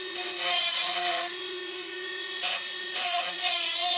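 Small handheld power grinder running with a steady whine, grinding metal on the car's underside in bursts: about a second of grinding starting half a second in, a short touch near the three-second mark, then a longer stretch near the end.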